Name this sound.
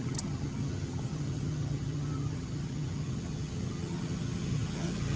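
traffic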